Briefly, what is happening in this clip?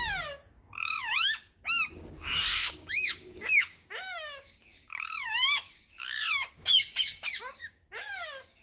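Indian ringneck parakeet calling: many short, high calls in quick runs, each gliding up and down in pitch.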